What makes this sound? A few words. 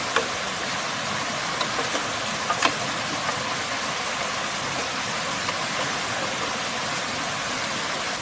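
machete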